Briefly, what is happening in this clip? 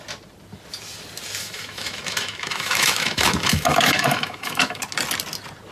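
Craft materials handled on a cutting mat.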